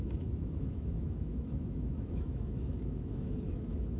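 Airbus A321 cabin noise during the landing roll: a steady low rumble of the wheels on the runway and the engines, heard from inside the passenger cabin.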